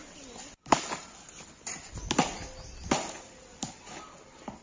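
A cricket bat hitting a tennis ball again and again: about six sharp knocks at uneven gaps of half a second to a second, the loudest about a second in.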